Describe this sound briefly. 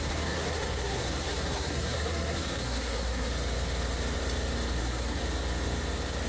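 Supermarket refrigeration compressor rack running with a steady low hum and machine drone. The compressors are still on while they pump the liquid line down.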